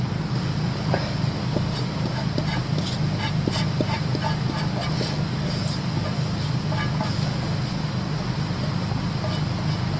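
Scattered light clicks and crackles of cooking at a campfire, from a utensil working in a frying pan and the burning embers, over a steady low hum. The clicks cluster in the first two thirds and thin out near the end.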